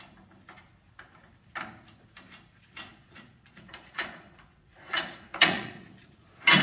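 Small metal hardware being worked by hand on a car's front suspension: irregular metallic clicks and taps as a bolt and nut are fitted, with a few louder clunks near the end.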